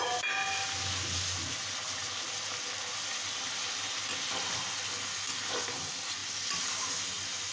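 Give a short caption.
Chicken curry masala with onions sizzling in a kadhai while a steel spatula stirs and scrapes it, knocking sharply against the pan again and again.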